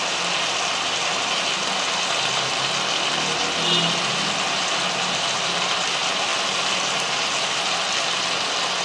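Steady, faint sizzling hiss of a snake gourd and chana dal kootu cooking in a pan, with a short faint sound about three and a half seconds in.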